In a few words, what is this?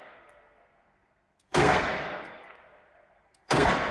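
pistol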